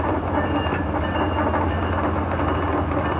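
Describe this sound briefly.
Approaching train heard from between the rails: a low steady rumble with faint ticks, slowly growing louder as the locomotive draws nearer.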